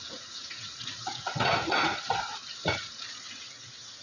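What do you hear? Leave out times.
Kitchen cooking sounds.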